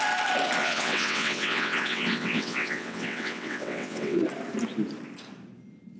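Audience applauding, with a few voices calling out over it; the clapping dies away near the end.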